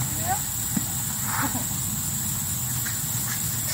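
Horses taking hand-fed treats at a metal farm gate: a single sharp knock about a second in and a short breathy blow a little later, over a steady high insect drone.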